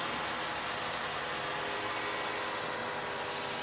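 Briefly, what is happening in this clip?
Mercedes-Benz SL500's 5.0-litre V8 idling steadily, heard up close in the open engine bay with a steady whine from the belt-driven accessories.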